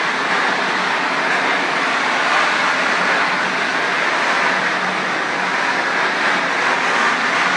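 Hot-water pressure washer (3,500 psi, 260 °F water) spraying onto a tile floor: a steady, unbroken hiss of the jet, with a faint low hum from the machine underneath.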